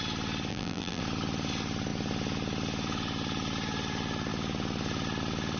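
Homemade engine-driven circular saw bench ripping a waru wood beam lengthwise: the blade cuts steadily through the timber over the rapid, even running of the engine that drives it by belt.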